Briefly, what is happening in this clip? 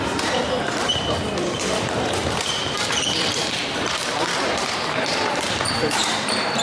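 Busy badminton hall ambience: background voices under repeated sharp clicks of rackets striking shuttlecocks on the courts, with a few brief high squeaks from shoes on the wooden floor.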